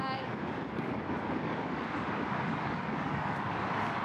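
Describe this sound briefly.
Open-air soccer field ambience: a steady rushing background noise.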